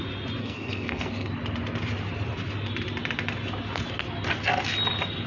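Pages of a book being handled and turned, with faint paper rustles and small ticks over a low steady hum, and one sharp click about three and a half seconds in.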